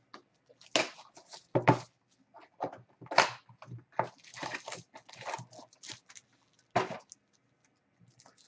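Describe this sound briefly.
Trading card packs and their box being handled: irregular crinkles of the pack wrappers, with taps and knocks.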